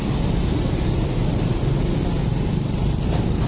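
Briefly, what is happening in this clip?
Steady low rumble of a running engine amid street noise, even throughout.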